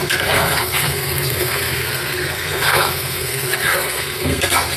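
Diced pumpkin sizzling as it fries in a karahi, stirred with a metal spoon that scrapes against the pan a few times.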